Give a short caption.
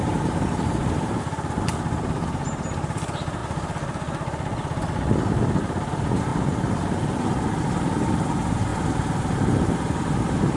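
Engine of a moving vehicle, likely a motorcycle, running steadily along the road, heard from on board with churning low rumble.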